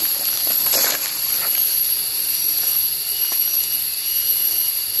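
Steady high-pitched insect chorus droning in the forest, with a brief rustle of dry leaf litter about half a second in.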